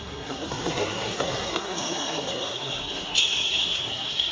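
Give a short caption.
Futsal ball being kicked and bouncing on a hard gym floor, with sneakers squeaking in short high squeals and players calling out, all echoing in a large hall.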